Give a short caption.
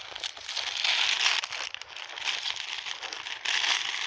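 Clear plastic gift wrap crinkling and rustling as it is pulled open and pushed aside by hand, in uneven surges with short lulls.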